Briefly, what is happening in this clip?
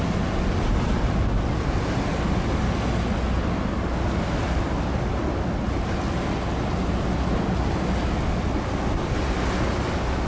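Steady wind and the wash of choppy sea water, with wind rumbling on the microphone.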